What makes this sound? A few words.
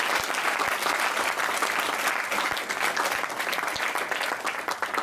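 applause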